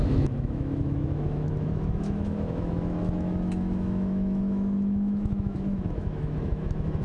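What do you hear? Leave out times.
Car engine heard from inside the cabin, running at low revs: its pitch climbs slowly.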